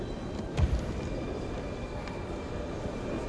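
Steady background noise of a large indoor sports hall, with a single dull low thump about a second in.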